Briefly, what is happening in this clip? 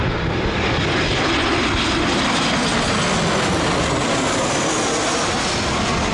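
Boeing 737-800 jet airliner passing low overhead on landing approach, its twin turbofan engines a steady loud roar with a faint high whine that drops slightly in pitch as it goes over.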